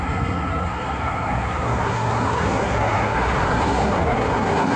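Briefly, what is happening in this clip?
Road traffic passing.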